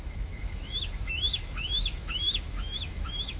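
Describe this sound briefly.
Bald eagle calling.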